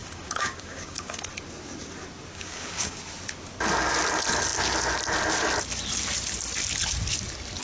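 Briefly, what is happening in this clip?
Water from a garden hose splashing and running over a car wheel while it is scrubbed by hand with a soapy cloth.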